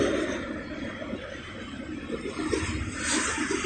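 Freight train of autorack cars rolling past, its wheels clattering over the rails more quietly than the loud stretch just before, with a brief louder swell about three seconds in.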